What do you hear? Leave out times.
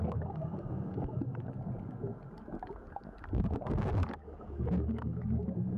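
Scuba regulator breathing heard underwater.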